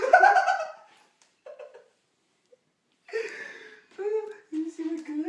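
A person's voice: a loud vocal outburst just after the start, then, after a pause of about two seconds, high-pitched wavering vocal sounds without clear words.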